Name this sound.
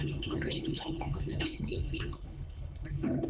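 pouring water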